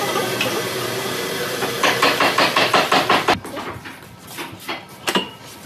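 A quick, even run of about a dozen sharp knocks, roughly seven a second, over a steady hum, stopping abruptly; then a few scattered, lighter knocks.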